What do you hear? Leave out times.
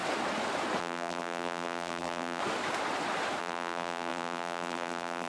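Shallow rocky stream rushing over stones and small rapids.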